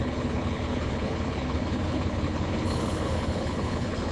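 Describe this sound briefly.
Caterpillar C13 diesel engine and ZF Ecomat automatic transmission of a NABI 40-foot transit bus, heard from the back seats near the engine.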